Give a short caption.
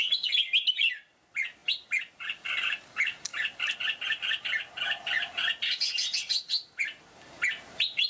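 Young red-whiskered bulbul singing short, rapid, whistled phrases over and over.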